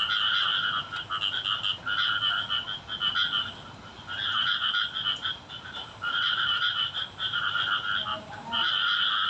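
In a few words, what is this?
frog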